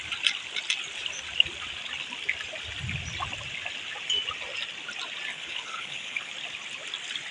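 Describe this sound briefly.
Shallow stream trickling steadily over rock, with scattered clicks and knocks as stones and sticks are set down on the rock.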